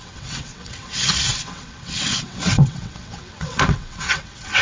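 Cotton fabric rustling and sliding as hands gather a drawstring bag along its cord and spread it out on a cutting mat, with a few short light knocks in the second half.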